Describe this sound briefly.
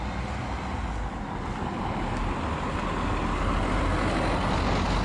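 A road vehicle approaching along the street, its engine rumble and tyre noise growing steadily louder.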